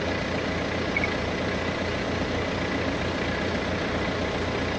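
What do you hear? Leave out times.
Steady hum of a vehicle engine idling.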